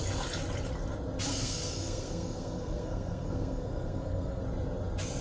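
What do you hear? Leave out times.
Flush of a stainless-steel train toilet in an M7 railcar.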